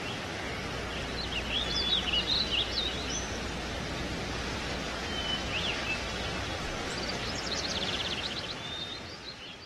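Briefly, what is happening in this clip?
Birds chirping, with a few rapid trills, over a steady faint outdoor hiss.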